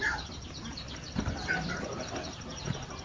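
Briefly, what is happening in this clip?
Outdoor food-prep sounds.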